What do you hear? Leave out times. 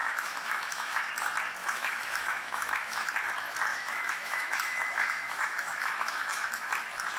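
Audience applauding steadily.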